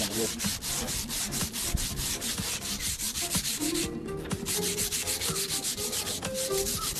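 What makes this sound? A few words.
hand sanding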